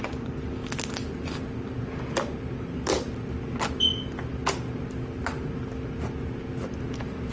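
Homemade clear slime being kneaded and pressed against a wooden tabletop by hand, giving irregular sticky clicks and pops. A brief high squeak comes about halfway through.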